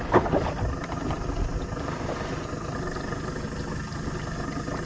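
Small fishing boat's motor idling with a steady low rumble, with a couple of light knocks in the first half-second.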